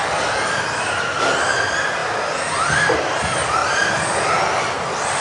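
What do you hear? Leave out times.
Several electric off-road RC buggies racing, their motors whining in overlapping pitch sweeps that rise as they accelerate and drop off as they brake, over a steady hiss.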